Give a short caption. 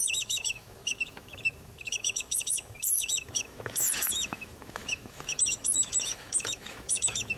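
Plastic mouse-squeak predator call (myškovačka) blown and sucked in quick groups of thin, high squeaks that imitate a squealing mouse, the lure used to call in foxes.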